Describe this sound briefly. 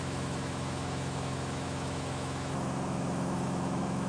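Steady drone of a Cirrus single-engine piston airplane's engine and propeller in cruise flight, heard inside the cabin.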